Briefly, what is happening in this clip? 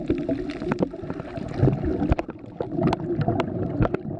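Water gurgling and churning around a camera held underwater.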